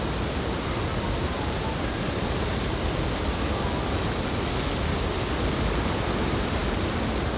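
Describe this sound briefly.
Waterfall pouring into a shallow pool close by: a steady, unbroken rush of falling water.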